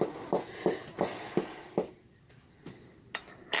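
A knife picking and tapping at the stubborn peel-off seal of a baby food container: a run of light clicks about three a second, then a short, louder scrape near the end as the seal starts to give.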